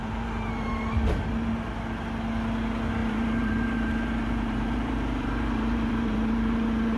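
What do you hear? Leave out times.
Mack rear-loader garbage truck's diesel engine running as the truck moves and pulls up.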